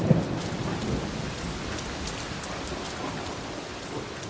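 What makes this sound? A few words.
thunderstorm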